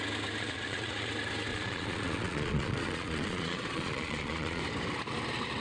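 A captured Russian main battle tank's engine running steadily at idle, a deep, even rumble.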